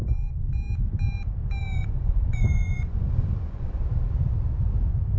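Paragliding variometer beeping its climb tone in a thermal: short high beeps, about two a second, stopping about two and a half seconds in. Wind rushes steadily on the microphone underneath.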